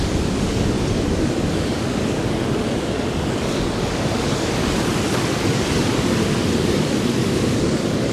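Sea surf washing onto the beach, a steady rushing wash of waves with no single distinct break standing out.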